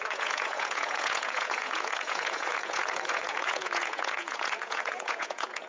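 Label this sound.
applause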